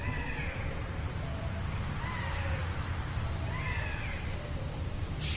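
An animal calling outdoors, short arched calls repeated about every second, over a steady low rumble of outdoor ambience. A brief hiss comes near the end.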